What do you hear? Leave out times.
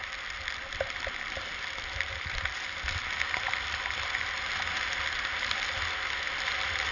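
Skis running straight downhill on packed snow in a tuck.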